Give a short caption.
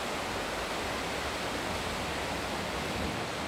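Steady wind rushing and buffeting the microphone, an even noise with rough low rumbling.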